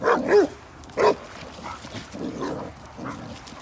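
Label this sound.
dog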